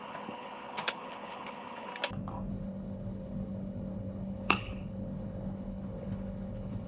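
A few light taps of a spatula against a glass mixing bowl, then one sharp ringing clink about four and a half seconds in as a metal mesh sieve knocks against the bowl's glass rim, over a low steady hum.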